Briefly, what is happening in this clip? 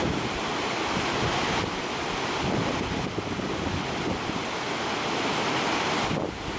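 Lake water pouring over a concrete spillway weir: a steady, loud rush of falling and churning whitewater, with wind buffeting the microphone.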